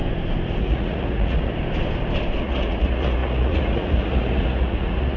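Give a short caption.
Steady low rumble and road noise of a moving vehicle, with no single event standing out.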